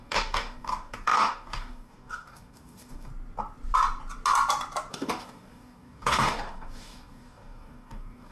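Boxes and packs of trading cards being handled in a plastic bin: scattered light knocks and rustles, the loudest about three and a half seconds in, over a faint steady hum.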